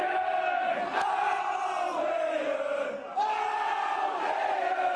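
Football supporters singing a chant together, long held lines from many voices in unison. The singing breaks briefly about three seconds in, then starts again, and there is a single sharp knock about a second in.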